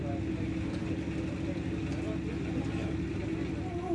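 A steady low hum holding one pitch under indistinct voices.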